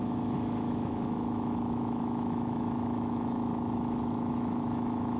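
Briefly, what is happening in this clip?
2002 Harley-Davidson V-Rod's 1131 cc water-cooled V-twin running steadily under way.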